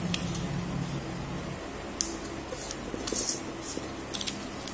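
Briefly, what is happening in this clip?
A sheet of ruled notebook paper being folded and creased by hand: a string of short, sharp paper rustles and crackles.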